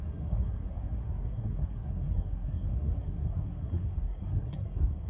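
Steady low road and engine rumble inside a car cabin while cruising at about 70 mph.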